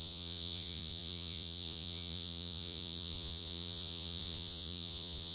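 Chorus of cicadas: a steady, high-pitched drone with no let-up.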